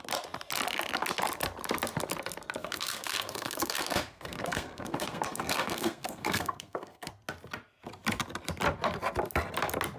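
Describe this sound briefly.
Clear plastic packaging crinkling and crackling in quick irregular clicks as hands work an action figure out of its plastic tray and bag.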